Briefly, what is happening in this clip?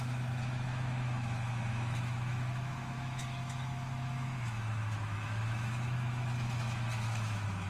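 Heavy diesel engine of an earthmoving machine running under changing load.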